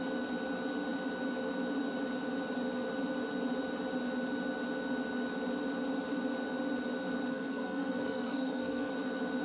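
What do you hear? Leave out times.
Wet/dry shop vacuum running steadily while vacuuming dust off overhead steel trusses through a long hose and wand: an even rushing hum with a steady high whine.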